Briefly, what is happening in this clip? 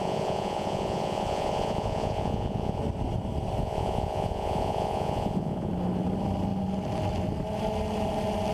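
DJI Phantom FC40 quadcopter's four motors and DJI 9450 propellers buzzing in flight, heard close up from the camera on the drone. The several tones of the buzz waver and glide up and down together as the motors speed up and slow down.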